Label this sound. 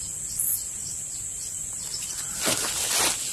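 insects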